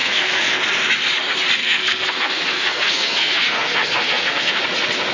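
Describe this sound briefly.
Electric livestock blower running steadily, forcing air through its hose over a goat's coat: a loud, even rush of air.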